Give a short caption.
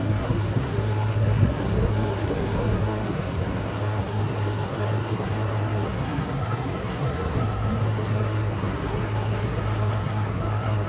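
Diesel engines of Caterpillar 140M motor graders running as they pass: a steady low engine hum, its loudness swelling and easing slightly.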